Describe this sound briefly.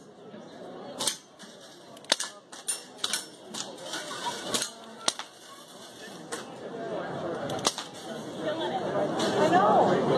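Gunshots: many sharp reports at irregular intervals throughout, some louder than others.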